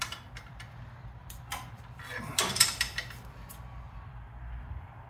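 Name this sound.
wrench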